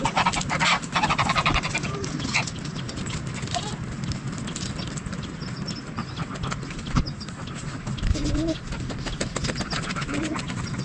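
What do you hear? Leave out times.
A grazing flock of sheep and goats bleating now and then.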